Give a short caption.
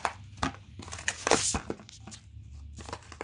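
A dog tearing and chewing cardboard in an irregular series of rips and crunches.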